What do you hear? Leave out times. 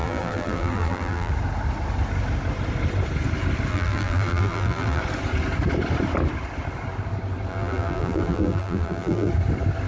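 Chevrolet Silverado 3500's 6.6 L Duramax V8 turbo-diesel idling steadily.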